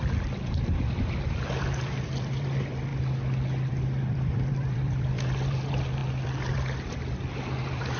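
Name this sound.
lake waves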